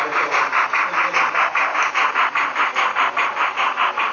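HO-scale model Polish steam locomotive's onboard sound chuffing rapidly and evenly, about eight chuffs a second, as the train runs past.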